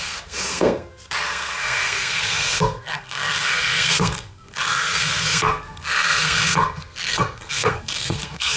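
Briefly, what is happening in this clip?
Kitchen knife cutting a white foam sponge on a wooden cutting board: long rasping slices with a knock each time the blade meets the board.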